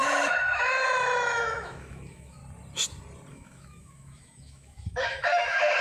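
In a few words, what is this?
rooster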